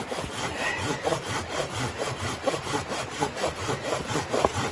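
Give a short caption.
Hand saw cutting through a log in quick, steady back-and-forth strokes.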